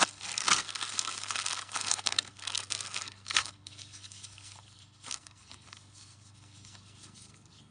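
Plastic zip-top bag crinkling and rustling as hands rummage in a fabric gear bag, for about four seconds. Then the handling stops, leaving a low steady hum and a couple of light ticks.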